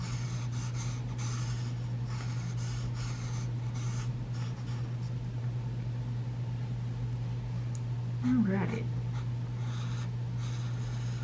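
Alcohol marker nib strokes scratching over paper, one short stroke after another while coloring. A steady low hum runs under them, and a brief voiced sound comes about eight and a half seconds in.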